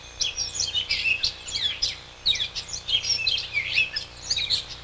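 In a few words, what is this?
birds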